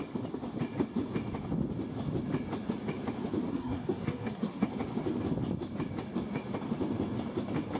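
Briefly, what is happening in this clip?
Train running through a station, its wheels clattering over the rail joints in a continuous rapid rhythm.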